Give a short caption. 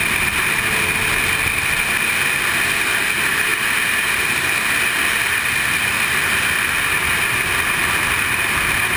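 Motorcycle ridden at speed on a track: loud, steady wind rush over a helmet-mounted camera, with the sport bike's engine running underneath, its pitch rising and falling faintly as the rider works the throttle through the corners.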